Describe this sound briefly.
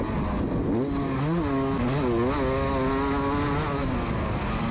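Beta RX 300 two-stroke motocross bike ridden hard on a dirt track, its engine pitch repeatedly climbing and dropping as the throttle is opened and closed through the corners and straights.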